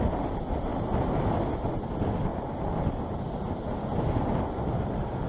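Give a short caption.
Wind buffeting the microphone over ocean surf breaking and washing against rock ledges: a loud, steady, rumbling rush with no distinct events.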